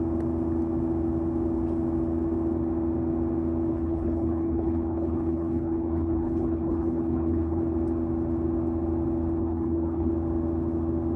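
Boeing 737-900ER's CFM56-7B turbofan engines and airflow heard from inside the passenger cabin during the climb after takeoff: a steady, unchanging drone with two strong held low tones over a low hum.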